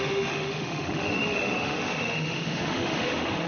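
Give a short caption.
305 series electric commuter train rolling slowly past, with steady running noise and a thin high whine that rises slightly in pitch.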